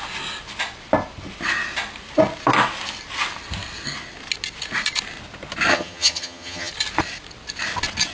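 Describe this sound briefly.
Irregular clicks, taps and knocks of a white-painted galvanised metal plant pot, used as a lampshade, and its small fittings being handled on a wooden workbench, with a few sharper knocks among them.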